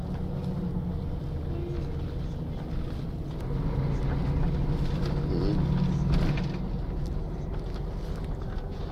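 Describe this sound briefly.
Continuous rumble of a vehicle driving through city traffic, heard from inside, with a faint steady whine over it.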